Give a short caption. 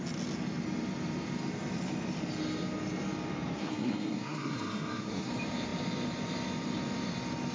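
New Holland Kobelco E80B midi excavator's diesel engine running steadily under working load while it digs, with a handful of sharp knocks and clanks from the digging gear.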